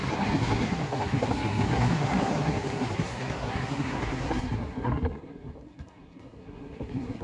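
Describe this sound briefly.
Horn of an oncoming Indian Railways express train, sounded in three short blasts and a fourth whose pitch drops as it passes.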